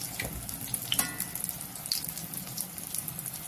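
Besan-battered curry leaves deep-frying in hot oil in an aluminium kadai: steady sizzling with many small crackles.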